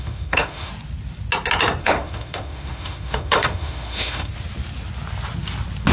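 Steel wrench clicking and clinking on a bolt head and washers as the wheel assembly's pivot bolt is tightened by hand, in scattered sharp ticks with a quick cluster about one and a half seconds in. Near the end comes one heavy thump as the wooden wheel arm is grabbed and moved.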